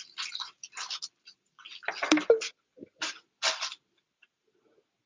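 Irregular scratchy rustling and clicking noises, with a louder knock about two seconds in, then near quiet for the last second and a half.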